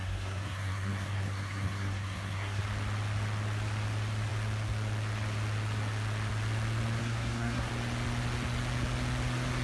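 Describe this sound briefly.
Light aircraft engine running on a ground run with its newly fitted propeller turning, over a steady airy rush.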